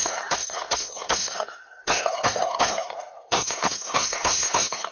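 Live Free Armory AMP 9mm pistol fired rapidly, about a dozen shots in three quick strings with short pauses between them. A metallic ringing hangs on after the shots.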